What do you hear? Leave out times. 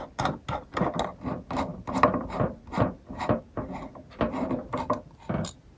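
Hand screwdriver backing out the last screw of a metal miner case's bottom plate.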